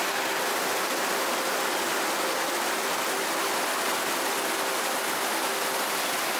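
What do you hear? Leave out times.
Waterfall.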